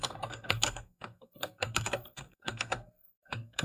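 Computer keyboard typing: a run of quick, uneven keystrokes with a brief pause a little after three seconds in.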